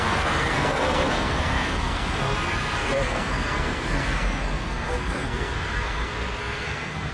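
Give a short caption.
Busy street traffic with a steady low rumble, and car horns tooting several times at irregular intervals.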